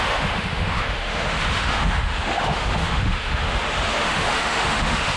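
Small waves washing onto a sandy shore in a steady hiss, with wind buffeting the microphone in an uneven low rumble.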